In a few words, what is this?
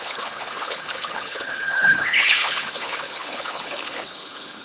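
stream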